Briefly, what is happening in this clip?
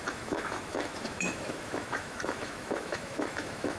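Close-up chewing of black squid ink pasta: wet, sticky mouth smacks in quick, irregular succession, with a few sharper clicks.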